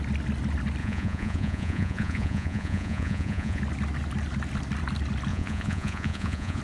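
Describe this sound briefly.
A gold-sand shaking table running: a steady low machine hum from its drive, with wash water splashing and flowing across the riffled deck.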